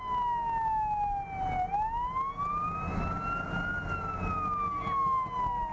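Fire engine's siren sounding a slow wail, heard from inside the cab: the pitch falls for about two seconds, rises for about two, then falls again toward the end. The truck's engine runs as a low rumble underneath.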